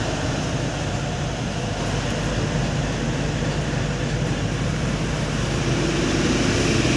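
Steady low background hum, even and unbroken, with no distinct clicks or beeps.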